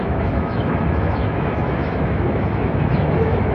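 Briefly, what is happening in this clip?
Freight train of loaded open gondola wagons rolling along the track, a steady rumble of wheels on rails with many rapid clicks.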